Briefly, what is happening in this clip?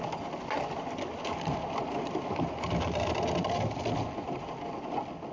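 Canoe paddling: paddle strokes swishing and splashing in the water, with a few sharp knocks of the paddle against the canoe's hull.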